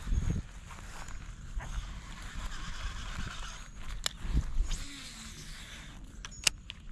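A steady low rumble on a body-worn camera's microphone, with a few sharp clicks as a baitcasting reel is handled, the last of them just as the rod swings into a cast near the end.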